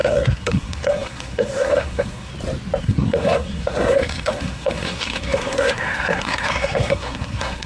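Chickens clucking in short, irregular calls throughout, over the scattered scrapes and clicks of a spatula stirring in a frying pan.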